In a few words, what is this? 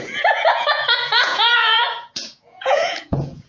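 laughter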